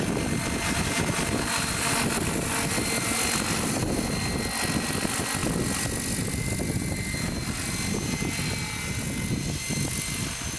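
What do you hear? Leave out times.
Radio-controlled scale helicopter on Hirobo Sceadu mechanics flying at high rotor speed.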